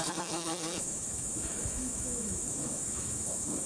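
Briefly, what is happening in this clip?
A mosquito whining in flight close by.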